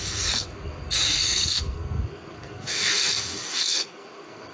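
Aerosol spray can fired through a straw nozzle into a corroded outboard-motor wiring connector in three short hissing bursts, the third the longest at about a second, to clean green corrosion off the pins.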